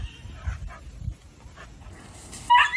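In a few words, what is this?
dog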